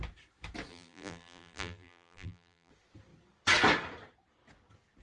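Knocks and clatters of building work, with one loud bang a little under four seconds in.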